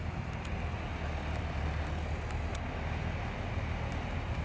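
Koleje Mazowieckie electric multiple unit rolling slowly along the platform: a steady low hum under running noise, with a few faint clicks.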